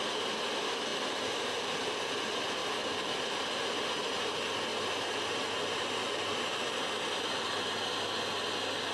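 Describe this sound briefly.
Kenwood electric hand mixer running steadily, its beaters whisking an egg, milk and olive oil batter in a stainless steel bowl.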